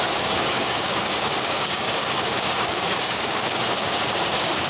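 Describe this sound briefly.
Steady rushing of running water, like a stream flowing close by, with no pauses.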